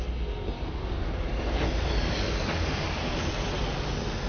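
Road traffic: a vehicle goes by, growing louder about two seconds in and then easing off, over a steady low rumble.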